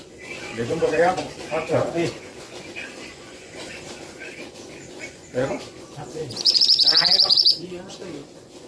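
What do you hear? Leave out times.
A male scarlet minivet (mantenan) calling.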